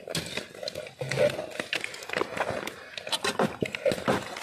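Light, irregular rustling and crackling with scattered soft knocks, as crisp fried bread pieces are handled on a banana leaf.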